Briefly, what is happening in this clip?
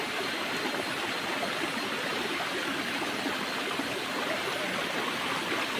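Shallow rocky stream rushing steadily over rocks and small cascades.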